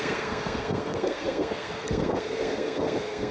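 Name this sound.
jet airliner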